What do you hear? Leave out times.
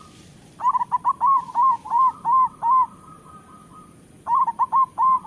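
Zebra dove (perkutut) cooing in repeated phrases of quick rolling notes, about eight phrases with pauses between them, several led in by a softer held note.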